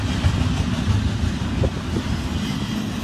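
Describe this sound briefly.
Double-stack intermodal container cars of a freight train rolling past on steel rails.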